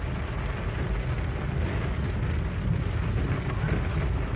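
Heavy tropical downpour drumming on a car's roof and windshield, heard from inside the moving car as a steady, dense hiss over a low rumble.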